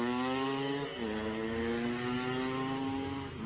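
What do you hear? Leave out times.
Yamaha RX-King single-cylinder two-stroke motorcycle accelerating hard through the gears: the engine note climbs, drops sharply at each of three upshifts and climbs again.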